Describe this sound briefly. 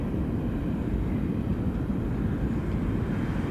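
A steady low rumble of outdoor noise with no distinct events, holding level throughout.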